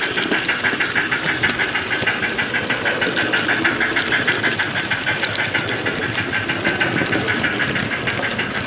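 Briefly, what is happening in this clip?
Steam sound from the sound decoder of an HO-scale model of the Belgian Type 12 streamlined steam locomotive: a hiss.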